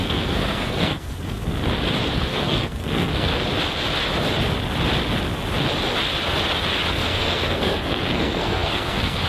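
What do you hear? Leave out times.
Heavy wind buffeting the microphone of a motorcycle riding at road speed.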